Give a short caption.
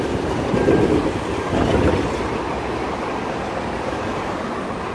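Vienna trams and street traffic running along a city street, in several takes with abrupt cuts between them.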